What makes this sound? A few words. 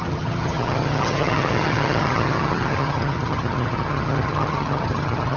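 road traffic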